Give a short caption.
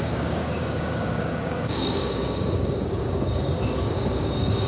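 Jet airliner noise on an airport apron: a steady rushing roar with a high, steady turbine whine.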